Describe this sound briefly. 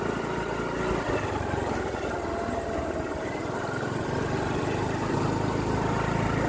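Motor scooter running while being ridden.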